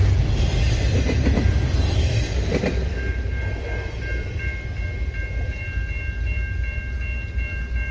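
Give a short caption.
A diesel-hauled freight train passing in heavy rain, with a deep locomotive engine rumble and wheels clicking over the rail joints.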